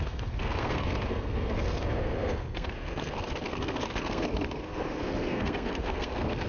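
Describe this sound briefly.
Heavy wind rumble on a mountain biker's camera microphone, mixed with tyre and trail noise during a fast descent of a flow trail. Steady and loud, with a few short dips.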